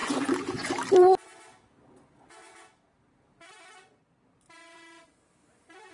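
Water splashing as a toy is washed by hand in a tub of muddy water, then, from about one and a half seconds in, a bus horn sounding four short, fainter blasts about a second apart.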